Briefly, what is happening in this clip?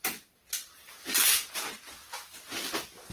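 Irregular knocks, scrapes and clinks of a truck wheel being hung back on its hub and the lug nuts being put on by hand.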